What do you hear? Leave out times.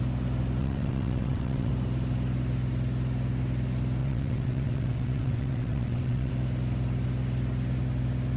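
Single-engine light aircraft's piston engine and propeller running steadily in flight, heard from inside the cabin as a constant, even drone.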